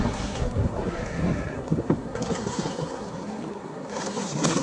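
Wind buffeting the microphone over water sloshing around a small boat, with handling clicks, and a hooked redfish splashing at the surface beside the hull near the end.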